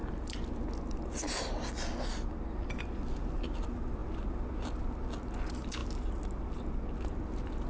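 Close-up mouth sounds of a person chewing a meal of rice, fried dried fish and beef, with scattered sharp clicks of lips and food, and a louder crunchy rustle about a second in.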